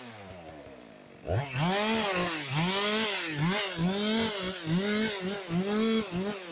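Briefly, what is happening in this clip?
Two-stroke chainsaw revving up and down in quick repeated bursts, as when limbing a felled tree.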